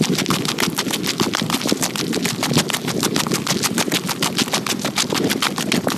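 Footsteps on a gritty, worn paved track during a steady walk: a quick run of small crunching ticks, with wind rumbling on the microphone underneath.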